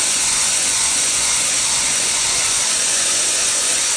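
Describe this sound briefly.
MAP gas hand torch burning with a steady hiss as it heats a clamped 1/8-inch steel strap for bending.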